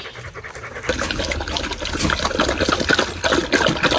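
Water splashing and trickling, with many small irregular clicks, starting about a second in.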